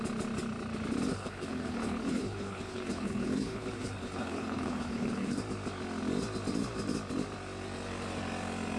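Dirt bike engine idling steadily, with a series of short throttle blips in the middle.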